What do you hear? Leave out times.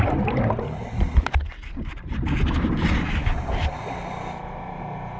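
Underwater sound of a diver breathing in a surface-supplied helmet.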